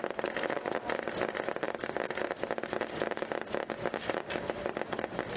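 Massed fire from Type 89 5.56 mm assault rifles and a 5.56 mm MINIMI light machine gun: a dense, rapid rattle of overlapping shots that starts abruptly and keeps going.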